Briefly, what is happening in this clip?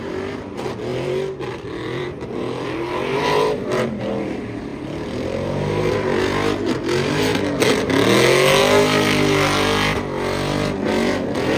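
Lowered Chevrolet Silverado pickup doing donuts: its engine revs up and down again and again at high rpm while the rear tyres spin on the pavement.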